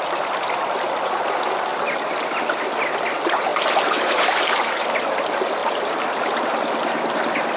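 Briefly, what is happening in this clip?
Small shallow stream running over stones, a steady rush of water.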